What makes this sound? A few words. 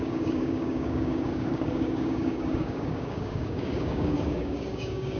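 machine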